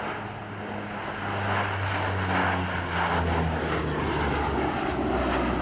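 Four turboprop engines and propellers of a Lockheed C-130H Hercules on a low pass. The propeller drone grows louder and drops in pitch as the aircraft goes by and pulls up into a climb.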